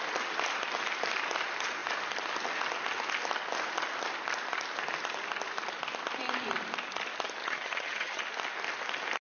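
Audience applauding: dense, steady clapping from many hands.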